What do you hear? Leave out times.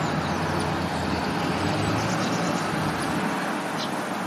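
Small songbirds giving scattered short, high chirps over a steady background rumble.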